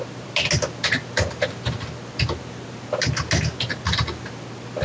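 Typing on a computer keyboard: faint, irregular keystrokes.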